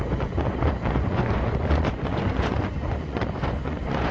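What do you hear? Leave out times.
Wind rushing and buffeting over the microphone of a camera on a moving vehicle.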